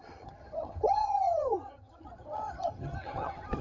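A man's loud drawn-out shout about a second in, its pitch rising and then falling, with fainter calls after it. Underneath is a low rumble of wind and movement on a body-worn camera as the wearer runs.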